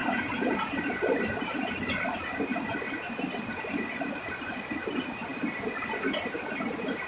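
Heavy rain pouring off the eaves of a tiled roof in streams, splashing onto leaves and the ground below. It is a dense, steady wash of water with irregular patters, easing slightly toward the end.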